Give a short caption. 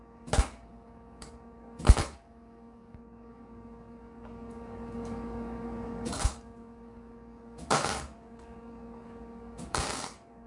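A flux-core wire welder striking short tack welds on a steel washer.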